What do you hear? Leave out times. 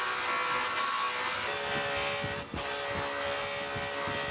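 Lathe-driven cloth buffing wheels spinning, with a snakewood bowl pressed against them.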